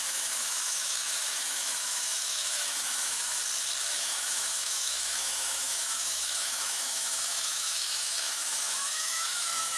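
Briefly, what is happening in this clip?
Electric angle grinder converted to a chainsaw with a bar-and-chain attachment, running at speed as its chain cuts through a log. The sound is steady and unbroken.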